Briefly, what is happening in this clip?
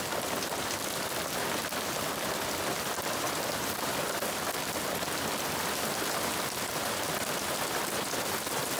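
Hard rain falling steadily on leaves and lawn.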